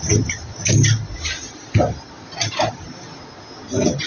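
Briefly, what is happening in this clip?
Tailor's scissors cutting cloth.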